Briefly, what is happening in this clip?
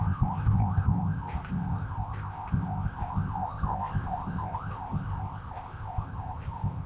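An emergency-vehicle siren yelping.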